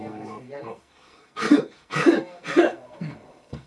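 A man holds a steady sung note that breaks off about a second in, then coughs three times in quick succession, loud and harsh, with a smaller cough after.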